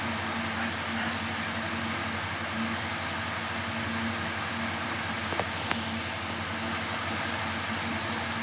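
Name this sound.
background noise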